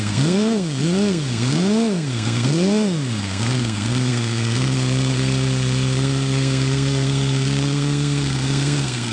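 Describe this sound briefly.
Saito FA-90R3 three-cylinder four-stroke radial model engine running on E85 pump fuel, turning its propeller. It is revved in quick repeated throttle blips, each a rise and fall in pitch.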